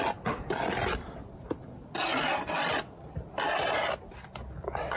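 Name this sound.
trowel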